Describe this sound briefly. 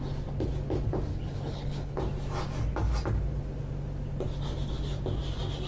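Chalk writing on a chalkboard: faint, short scratching strokes and taps as letters are written.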